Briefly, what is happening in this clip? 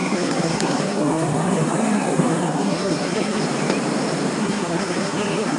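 Steady rushing outdoor noise.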